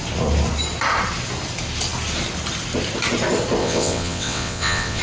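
Tableware clinking and knocking at a breakfast table: a handful of sharp knocks and clinks of dishes and utensils, the loudest about half a second in, over steady room noise.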